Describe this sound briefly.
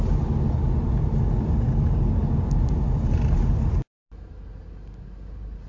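Car interior noise.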